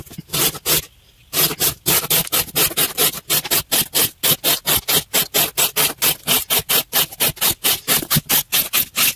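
Knife blade of a Spyderco Manix 2 Lightweight in CPM REX45 steel slicing through corrugated cardboard in quick, even strokes, about four a second, during an edge-retention cut test. A few slower cuts come first, and the cutting stops about a second before the end.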